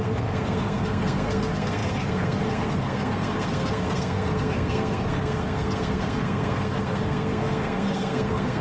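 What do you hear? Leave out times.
Train running along the line, heard from the driver's cab: steady rumble of the wheels on the rails with a steady hum from the locomotive.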